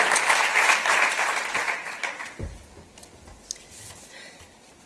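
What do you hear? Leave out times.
Audience applauding steadily.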